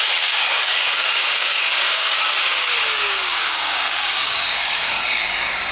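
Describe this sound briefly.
Angle grinder grinding a chamfer into the edge of a steel crane-rail section, a loud steady hiss of abrasive on steel.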